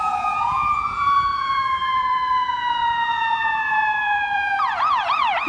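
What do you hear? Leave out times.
Fire truck sirens responding.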